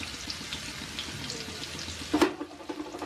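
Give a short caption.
Chopped onions, curry leaves and ginger-garlic paste frying in oil in a nonstick pan: a steady sizzle.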